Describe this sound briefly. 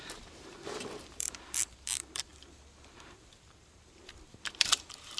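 Spinning reel being cranked, giving irregular mechanical clicking and ratcheting.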